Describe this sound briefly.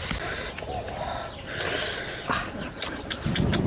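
Chopping, most likely a knife or cleaver on a cutting board.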